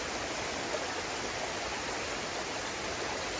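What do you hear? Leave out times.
Mountain creek rushing steadily over rocks.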